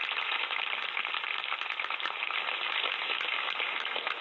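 A dense run of rapid, irregular clicks and crackles, many a second.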